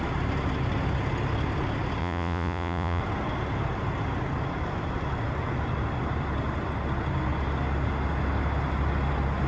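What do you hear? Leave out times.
DAF XF105 truck's 12.9-litre PACCAR MX straight-six diesel idling steadily, with a deep, even rumble.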